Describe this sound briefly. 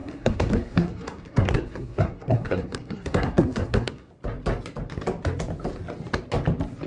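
Playing cards being passed quickly from hand to hand and set down on a wooden table, making an irregular run of light taps and slaps.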